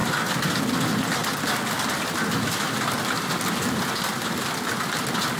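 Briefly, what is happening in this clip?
Steady rain falling, with many sharp ticks of single drops landing close by.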